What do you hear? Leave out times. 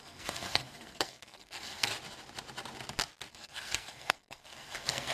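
Thin vacuum-formed plastic sheet of a model building being bent, snapped and worked free along scribed lines: repeated sharp clicks, crackles and scraping strokes that come in bursts.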